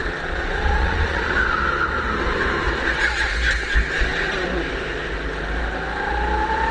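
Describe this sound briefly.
Go-kart being driven hard around an indoor track, heard from onboard through a waterproof camera case: a whining drive note that rises and falls again and again as the kart speeds up and slows for corners, over a steady low rumble.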